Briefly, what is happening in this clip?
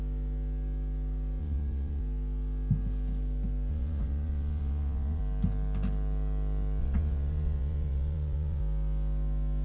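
Steady electrical mains hum with a constant thin high whine above it, and a few faint clicks scattered through it.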